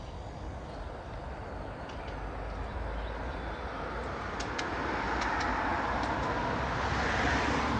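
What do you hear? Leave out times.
Street traffic: a vehicle passes.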